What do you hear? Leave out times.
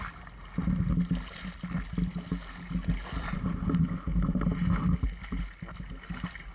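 Cocker spaniel wading and splashing through shallow seawater.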